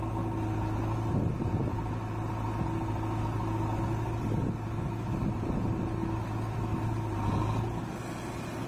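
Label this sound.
tractor engine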